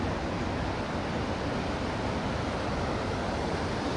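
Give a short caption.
Steady rush of a fast mountain river's whitewater rapids, an even roar of water.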